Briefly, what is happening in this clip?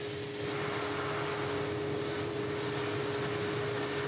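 BestArc BTC500XP plasma cutter turned up to its 50-amp maximum, cutting through half-inch plate.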